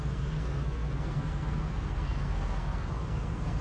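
Steady road traffic noise from vehicles passing on a highway, mostly a low rumble.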